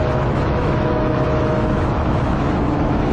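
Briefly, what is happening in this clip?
A tandem paramotor's engine and propeller run steadily in flight, a loud, even sound close behind the seat.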